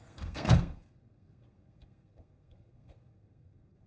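A door thudding shut about half a second in, a single heavy knock with a deep low end, followed by quiet room tone with a few faint clicks.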